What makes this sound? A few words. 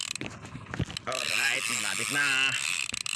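fishing reel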